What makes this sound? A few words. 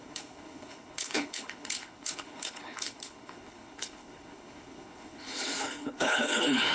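screwdriver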